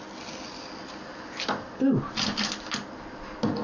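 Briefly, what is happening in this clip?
Masking tape being peeled slowly off paper on a tabletop.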